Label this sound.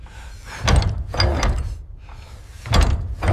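hammer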